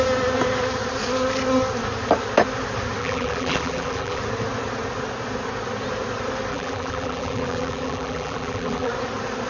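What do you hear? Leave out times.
Honeybees buzzing steadily around an open hive.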